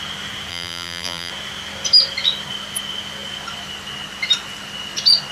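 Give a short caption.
Small munias (emprit) chirping in an aviary.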